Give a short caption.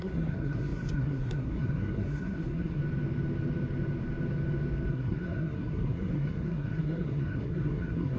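Cabin noise of a Boeing 737-800 taxiing, its CFM56-7B turbofans running at low taxi thrust: a steady low hum with a thin, steady high whine.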